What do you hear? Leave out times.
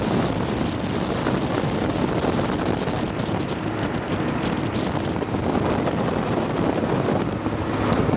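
Steady rush of wind over the microphone with the road noise of a moving car.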